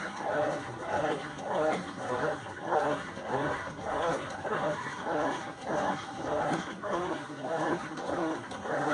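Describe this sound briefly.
Whirlpool Xpert System Smart Load top-load washing machine agitating a load in water: the agitator turns back and forth and churns the clothes, making an even rhythm of sloshing, swishing strokes.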